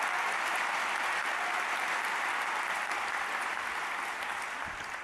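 Large audience applauding and cheering, the applause slowly dying away near the end.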